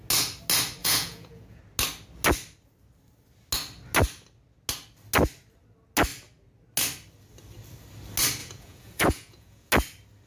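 Hammer blows on a metal punch held against the centre hub of an alternator end frame, about fifteen sharp metallic strikes at an uneven pace, knocking the part out by hand in place of a puller.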